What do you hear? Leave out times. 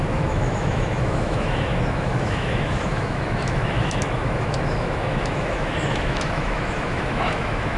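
Steady low rumble of a train running along the line, with a few faint clicks.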